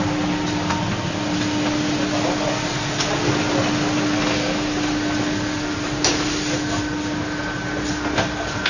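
Steady hum of a passenger train carriage's air conditioning, one low tone held throughout, with a few light knocks and clicks near the end.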